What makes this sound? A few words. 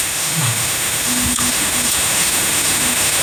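bird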